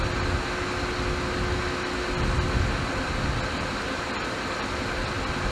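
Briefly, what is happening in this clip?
Steady outdoor machinery hum and hiss over an uneven low rumble.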